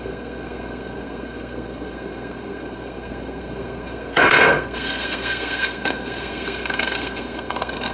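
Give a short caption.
Thick coconut-milk and brown-sugar sauce pours faintly from a glass bowl into a glass baking dish.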